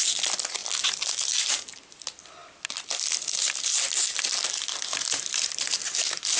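Foil Pokémon TCG booster pack wrapper crinkling as it is torn open by hand and peeled apart, with a short pause about one and a half seconds in.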